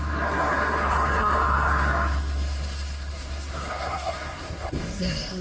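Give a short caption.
A cow mooing.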